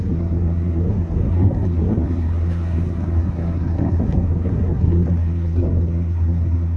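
Fishing boat's engine running steadily with a low hum, with a few scattered knocks and splashes as a large cobia is gaffed and hauled aboard.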